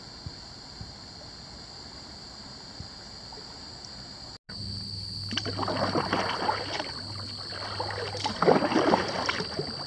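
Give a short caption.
A faint steady hiss.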